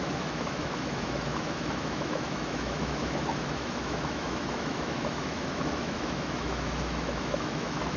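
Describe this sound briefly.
Steady hiss of running water in a home aquarium, with a faint low hum underneath.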